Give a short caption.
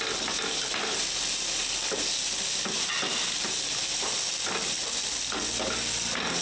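Chayote and carrot sticks sizzling in olive oil in a nonstick frying pan, with a steady hiss. A slotted spatula stirs and tosses them, scraping and clicking against the pan again and again.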